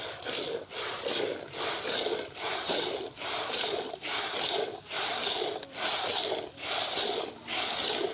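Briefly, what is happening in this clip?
Cow being hand-milked: jets of milk squirt from the teats into a plastic bucket of foamy milk, each pull giving a short hissing splash.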